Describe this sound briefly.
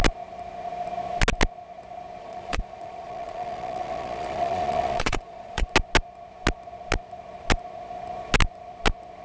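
In-flight noise of a de Havilland DH82A Tiger Moth's four-cylinder Gipsy Major engine and slipstream. It is heard as a steady hiss with a constant hum that slowly swells and fades, broken many times at uneven spacing by loud sharp clicks.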